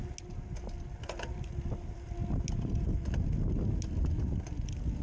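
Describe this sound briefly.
Wind buffeting the microphone of a handlebar-mounted camera as a mountain bike rolls along a paved path, with scattered sharp clicks and rattles from the bike.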